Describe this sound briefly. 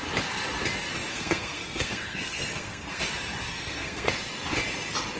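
Freight train of covered hopper wagons rolling past, with steady rumbling wheel noise, occasional knocks and clacks from the wheels and couplings, and brief wheel squeals.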